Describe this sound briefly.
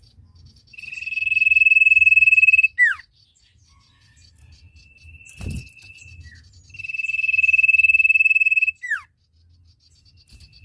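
Common iora (sirtu) singing.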